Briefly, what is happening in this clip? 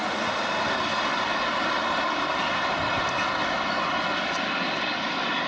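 Freight train of car-transporter and sliding-wall wagons rolling past on the rails, a steady rushing rumble of wheels on track as the train moves off.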